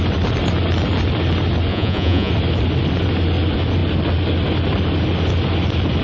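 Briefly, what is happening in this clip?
Steady, loud drone of an aircraft's engines and propellers heard inside the cabin, with a deep low hum under a rushing noise.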